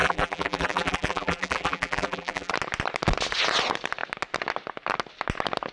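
Heavy small-arms gunfire: rapid, overlapping shots from several guns, many a second. The firing is densest in the middle and thins out near the end.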